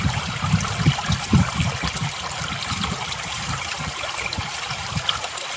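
Shallow icy creek trickling and gurgling over a small drop among ice and stones. The flow is steady, with irregular low gurgles rising and falling several times a second.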